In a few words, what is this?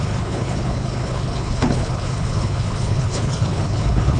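car engine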